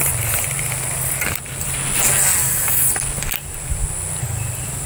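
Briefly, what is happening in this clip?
A spinning rod and reel being handled at the water's edge: rustling.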